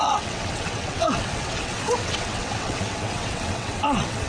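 Steady hiss of water in a flooded, muddy spot. Over it, four short calls, each sliding down in pitch.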